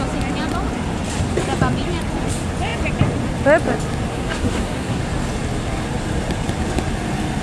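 Steady street traffic noise with brief voices. The loudest voice is a short call rising in pitch, just under three and a half seconds in.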